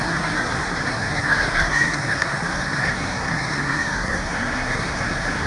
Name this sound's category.
Soundscapes > Nature